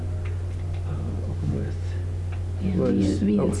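A steady low electrical hum from the sound system, with a few faint clicks from a laptop being operated at the lectern. Quiet talk comes in near the end.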